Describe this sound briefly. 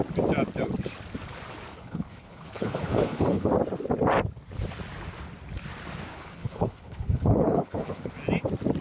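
Wind buffeting the microphone over water splashing as people wade through shallow sea water with a swimming dog; the noise comes in irregular gusts and rushes.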